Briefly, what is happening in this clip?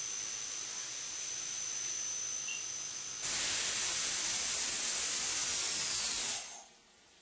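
CNC vertical machining centre cutting under flood coolant: a steady spraying noise with a thin high whine.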